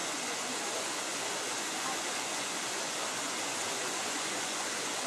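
Steady rush of water from a nearby waterfall and its stream.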